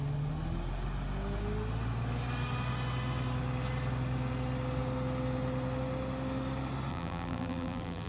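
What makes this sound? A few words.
diesel engine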